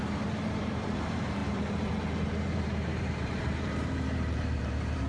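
Caterpillar mining haul truck's large diesel engine running as the truck drives past: a loud, steady, low drone.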